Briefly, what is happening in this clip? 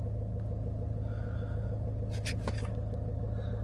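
Land Rover Range Rover Evoque SD4 2.2-litre four-cylinder diesel idling steadily, heard from inside the cabin, running after a starter motor repair.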